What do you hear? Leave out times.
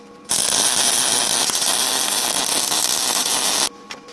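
Wire-feed (MIG) welder arc crackling steadily while plug welding steel, in four runs that start and stop abruptly.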